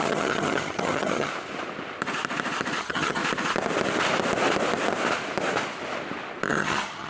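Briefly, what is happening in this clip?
Baron Burgh 100-shot firework battery firing: a dense, rapid run of shots and aerial bursts.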